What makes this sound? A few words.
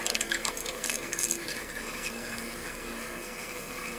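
fish splash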